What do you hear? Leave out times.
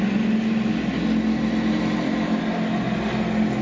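Engines and road noise of heavy military vehicles, trucks and tanks, driving past in a convoy: a steady low engine note over traffic noise.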